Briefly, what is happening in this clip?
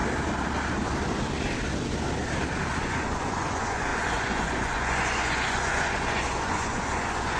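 Heavy-vehicle engines droning steadily with tyre and wind noise, heard from a moving vehicle close behind a bus and a truck on an uphill road.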